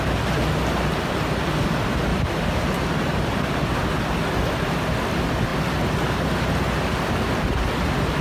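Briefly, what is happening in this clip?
Fast-flowing, shallow river water rushing steadily.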